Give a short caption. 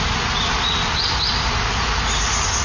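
Steady rain falling.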